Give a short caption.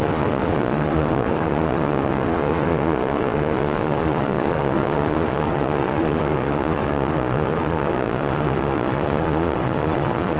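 Jet airliner engines throughout.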